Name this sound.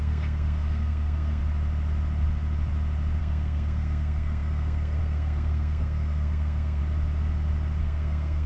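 truck engine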